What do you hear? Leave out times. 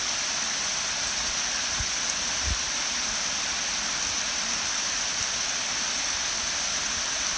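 Small creek waterfall cascading over rock ledges: a steady rush of falling water.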